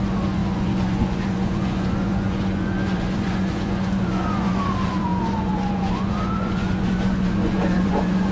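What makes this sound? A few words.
siren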